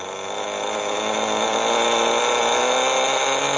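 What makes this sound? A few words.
nitro engine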